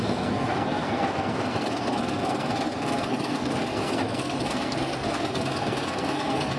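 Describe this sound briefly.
British Rail Class 24 diesel locomotive D5061 running light at low speed, its Sulzer six-cylinder diesel engine humming steadily and growing louder as the locomotive comes past close by.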